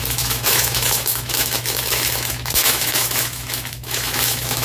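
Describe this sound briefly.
Clear plastic bag crinkling as it is opened and a plush toy is pulled out of it.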